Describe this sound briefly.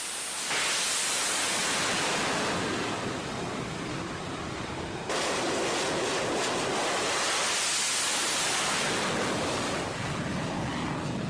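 F-35 fighter's Pratt & Whitney F135 jet engine running on a carrier flight deck. It starts as a fainter whine with rising tones.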